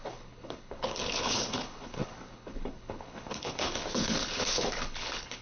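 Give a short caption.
Plastic shrink-wrap on a cardboard box being slit with a folding knife and peeled off, crinkling and tearing in irregular rustles.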